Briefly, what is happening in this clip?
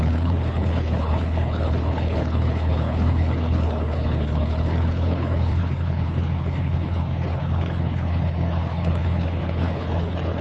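Tractor engine running steadily at constant speed.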